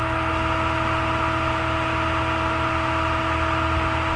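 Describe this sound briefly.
Steady background hiss and electrical hum with a few faint steady tones, unchanging throughout: the noise floor of a computer's microphone input during a screen recording.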